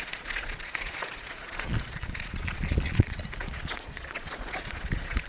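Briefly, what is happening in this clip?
Footsteps crunching on gravel and weeds while walking.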